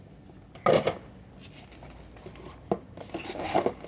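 Paper inserts and a cardboard box being handled. It is mostly quiet, with one short sharp sound about a second in, a click near three seconds and light paper rustling near the end.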